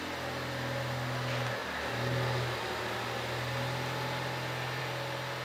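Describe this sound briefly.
Ford Focus ST's turbocharged four-cylinder engine running at low revs as the car creeps forward.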